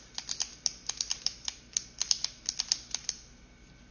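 A quick, irregular run of light, sharp taps or clicks, like typing, about twenty of them over three seconds before they stop.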